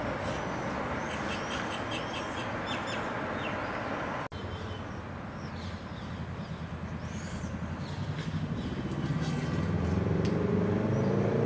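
Street ambience: steady road traffic noise with small birds chirping. A motor vehicle's engine grows louder over the last few seconds, and the sound cuts out for an instant about four and a half seconds in.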